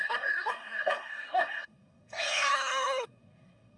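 A cat gives one loud, long meow of about a second, falling slightly in pitch, around halfway through. Before it comes a run of short rising cries, about two or three a second.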